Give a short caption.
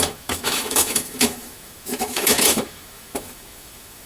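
Small locomotive parts and a screwdriver clicking and rattling against the worktop as they are handled.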